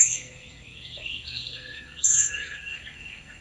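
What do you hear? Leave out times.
Dawn chorus of several songbirds. Quick, very high calls in twos and threes repeat often and are the loudest sounds, over busier warbling songs.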